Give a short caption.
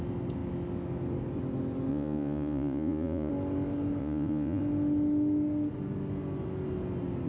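Porsche 991.2 GT3 RS's naturally aspirated 4.0-litre flat-six, heard onboard, pulling under load with its pitch rising slowly.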